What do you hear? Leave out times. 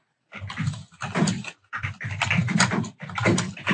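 Typing on a computer keyboard.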